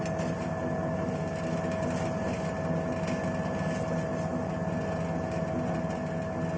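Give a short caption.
Screw-type peanut oil expeller running steadily, a constant mechanical hum with a steady whine, and a few light clicks over it.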